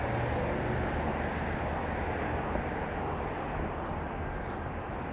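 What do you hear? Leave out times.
Steady noise of heavy multi-lane highway traffic passing.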